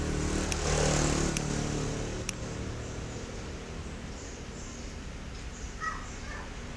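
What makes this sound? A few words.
vehicle engine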